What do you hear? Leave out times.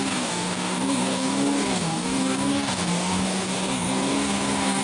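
Brush cutter running continuously while cutting thick, overgrown grass. Its motor pitch dips and recovers over and over as the cutting head bites into the grass and swings clear.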